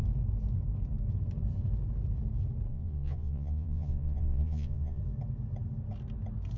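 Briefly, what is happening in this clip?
Low road and engine rumble heard inside a car's cabin.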